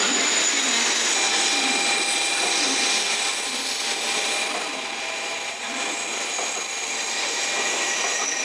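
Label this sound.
train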